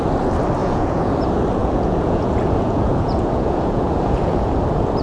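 A river running high and fast, a steady even rush of water.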